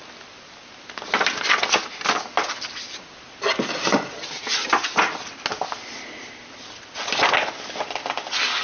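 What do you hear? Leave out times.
Paper pages of a model kit's instruction manual rustling and crackling as they are handled and turned. The rustling comes in several bursts, with quiet stretches between them.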